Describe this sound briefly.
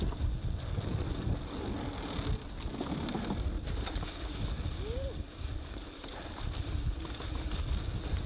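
Wind buffeting an action camera's microphone on a downhill mountain bike at speed, over the rumble of tyres on a dry dirt trail, with scattered knocks and rattles from the bike over bumps.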